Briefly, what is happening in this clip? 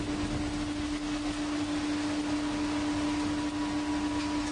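A power saw running at a steady hum, cutting through wood.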